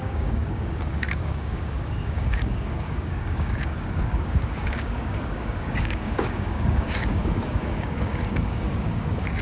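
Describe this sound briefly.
Steady low outdoor rumble of a parking lot.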